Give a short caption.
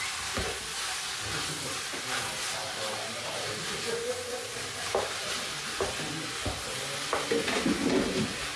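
Two wooden spoons stirring a large pot of curry over the heat.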